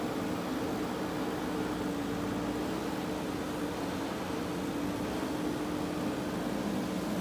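JCB backhoe loader's diesel engine running steadily with an even hum while the front loader bucket is worked.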